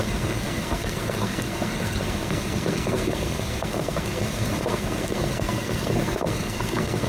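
Gamjatang (pork-bone and potato stew) bubbling at the boil in a pot: a steady simmering hiss scattered with many small bubble pops.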